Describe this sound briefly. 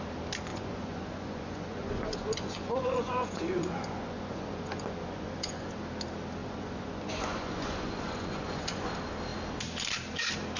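Hand tools working on a truck engine while the spark plug wires and exhaust manifold are taken off: ratchet clicking and scattered metal clicks.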